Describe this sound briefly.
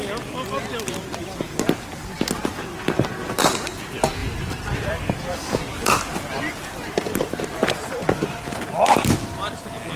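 Sharp cracks of cricket bats striking balls in neighbouring practice nets, a handful of single hits spread out.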